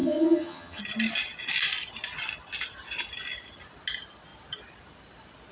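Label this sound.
candy packaging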